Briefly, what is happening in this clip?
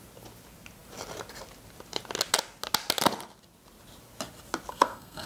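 Crinkling and crushing of packaging as a choux cream puff is unwrapped by hand, in three bursts of short crackles with pauses between.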